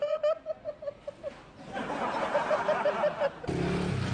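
Laughter: two runs of short, evenly spaced chuckles. About three and a half seconds in, it gives way to street noise.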